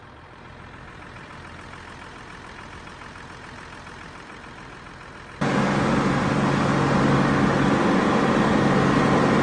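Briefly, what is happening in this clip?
A motor vehicle's engine running at a steady speed, with a constant low hum.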